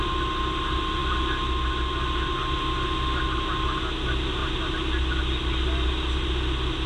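The Cessna 172M's four-cylinder Lycoming engine and propeller drone steadily in flight, heard from inside the cabin. A steady high tone runs along with it and stops about four seconds in.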